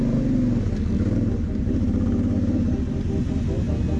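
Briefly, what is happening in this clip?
Kawasaki KFX 700 quad's V-twin engine running at low speed.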